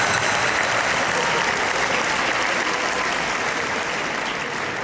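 Large theatre audience applauding, the applause gradually fading away.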